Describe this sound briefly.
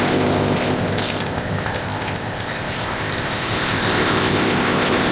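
Strong wind buffeting the microphone over the rush of a choppy, whitecapped sea.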